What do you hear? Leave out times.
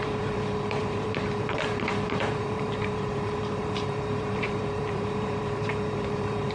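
Eating sounds: a metal spoon clicking and scraping in a plastic takeaway container.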